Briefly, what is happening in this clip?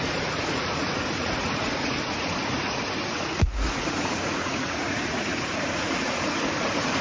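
A small forest stream running.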